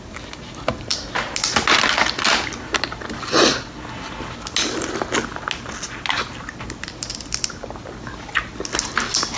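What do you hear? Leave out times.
Irregular cracks and crunches of seafood shells being broken and peeled by hand, with chewing.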